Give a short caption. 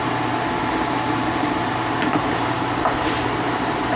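A wooden spoon stirring a thick butter-and-flour pan sauce as it simmers in a frying pan.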